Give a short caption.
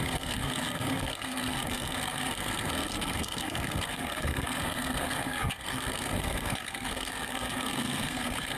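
Wind rushing over the microphone of a camera on a road bicycle moving at about 20 mph, a steady noise with a low rumble that buffets and comes and goes, over road and tyre noise.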